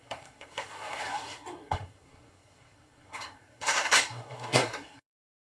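A few light clicks and knocks with some rustling, the loudest knock about two seconds in and a louder cluster of handling noise near the end, then the sound cuts off suddenly.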